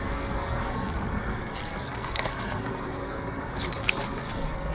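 Wind buffeting the microphone in a steady low rumble, with a series of short, high bird chirps from about two seconds in.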